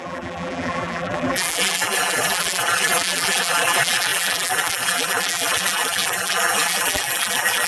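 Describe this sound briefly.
MIG welding arc: two short bursts.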